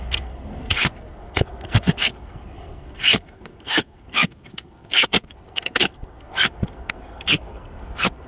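A string of short, sharp knocks and clacks on a plywood subfloor, irregular at first and then coming about once every half second to a second.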